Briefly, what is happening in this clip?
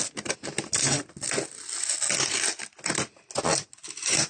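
Clear adhesive tape being peeled and ripped off a cardboard trading-card box, with plastic film crinkling, in a string of short, irregular rips.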